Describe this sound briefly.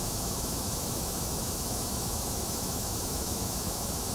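Steady white noise: an even, unchanging hiss with no separate drops or patter.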